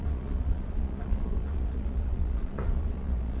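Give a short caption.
Fine nib of a TWSBI Swipe fountain pen scratching faintly across paper in short strokes as words are written, with a slight pencil-like feedback rather than a glassy-smooth glide.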